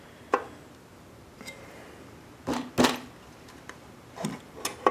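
A few short, light clicks and knocks of metal, the loudest pair about three seconds in, as a small piston with its rings is worked by hand into the cylinder bore of a Briggs & Stratton engine block.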